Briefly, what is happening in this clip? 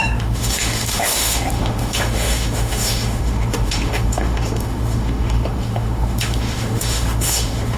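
Close-miked biting and chewing of a sauce-coated chicken drumstick: many small wet mouth clicks.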